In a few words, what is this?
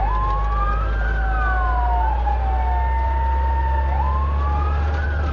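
siren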